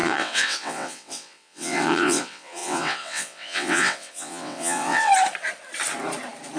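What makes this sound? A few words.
dog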